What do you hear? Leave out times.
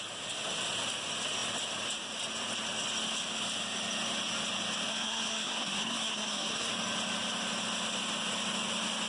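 Gleaner C2 combine harvesting soybeans: a steady engine drone under load, mixed with the constant rushing noise of its header and threshing works.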